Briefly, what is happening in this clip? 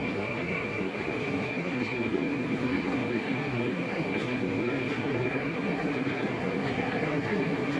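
Metro train pulling out of an underground station: a steady high whine over the running noise of the train as it speeds away and fades.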